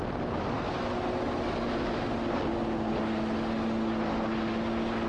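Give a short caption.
Yamaha GP1800R SVHO jet ski's supercharged four-stroke engine running at speed under open throttle.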